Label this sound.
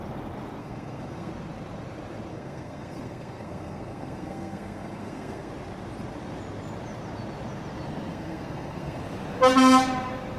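truck horn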